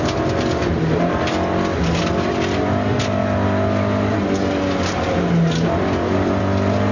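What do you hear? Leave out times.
Rally car engine driven hard, heard from inside the cabin: the pitch climbs through each gear and drops at the shifts. Gravel rattles against the underbody.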